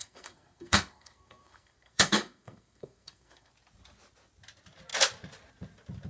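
Toy Nerf blasters being primed and fired: four sharp plastic clacks, two of them close together near the middle, with lighter clicks of handling between.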